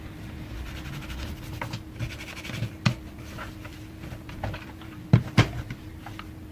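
Hands working on the plastic parts of a vacuum cleaner floor head: scattered light clicks, taps and scratching, with two sharper knocks in quick succession a little past halfway.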